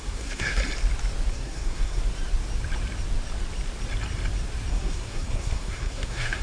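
A hooked ide splashing and thrashing at the water's surface while being played on a fly rod. There are two louder splashes, about a second in and near the end, with fainter ones between, over a steady low rumble.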